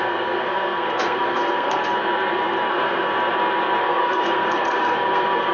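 Shortwave communications receiver tuned to 15.000 MHz hissing with steady static through its speaker, with a steady tone near 1 kHz running under the noise. Faint scattered clicks come and go.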